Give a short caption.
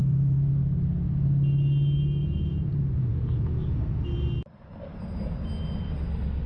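Cars driving past one after another, engines running over road noise.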